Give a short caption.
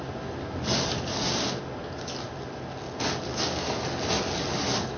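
Close-miked eating sounds: pizza slices handled and pulled off the box's paper liner with crinkling and rustling, with scattered small clicks and the chewing of pizza.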